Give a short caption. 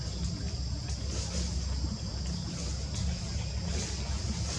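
Steady outdoor forest ambience.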